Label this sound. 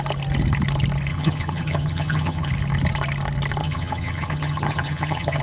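water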